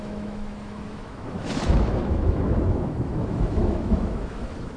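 A sharp crack of thunder about one and a half seconds in, followed by a long, deep rolling rumble.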